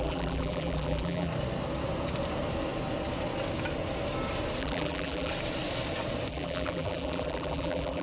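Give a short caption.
A wok over a gas burner with a low, steady roar.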